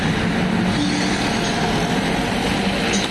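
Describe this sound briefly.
Steady engine and road noise of a vehicle moving through traffic, heard from on board.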